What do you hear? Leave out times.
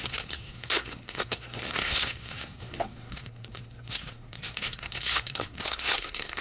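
Plastic trading-card pack wrappers crinkling and tearing in irregular bursts as packs are ripped open by hand.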